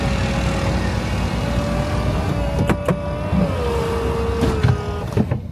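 Electric motor whine of the Mercedes-AMG SLC 43's power roof and windows finishing the roof-closing sequence: a steady whine that steps down in pitch about two-thirds of the way through and stops shortly before the end, with a couple of clicks in the middle, over a low engine rumble.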